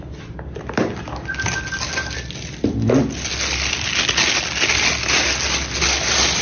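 Two sharp clicks, about a half and two and a half seconds in, then a clear plastic bag crinkling for about four seconds as a holographic sight is taken out of it.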